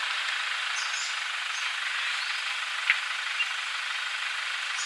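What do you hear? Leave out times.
Outdoor bush ambience: a steady hiss with brief high bird chirps now and then.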